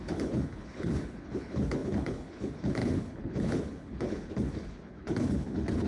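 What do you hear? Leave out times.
Aerial fireworks going off in a dense, unbroken barrage of booms and sharp bangs, many shells bursting close together and overlapping.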